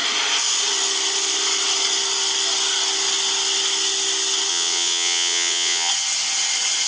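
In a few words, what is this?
sewing machine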